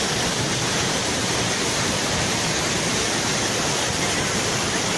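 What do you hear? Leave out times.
Waterfall pouring and splashing over rocks: a steady, even rush of falling water.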